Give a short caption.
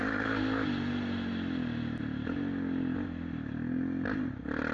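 Single-cylinder four-stroke quad-bike engine under throttle on a rough dirt track, revving up and easing off in turn, with the chassis rattling over stones.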